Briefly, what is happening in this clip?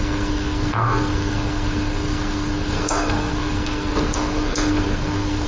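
Metal parts of a bassoon reed gouging machine being handled.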